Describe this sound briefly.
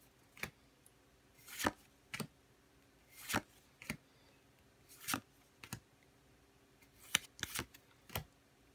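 Pokémon trading cards slid one at a time off a hand-held stack.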